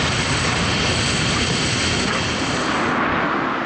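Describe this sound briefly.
Steam locomotive running.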